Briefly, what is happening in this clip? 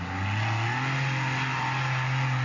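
Suzuki Grand Vitara's V6 engine revving hard as the SUV drives through deep mud.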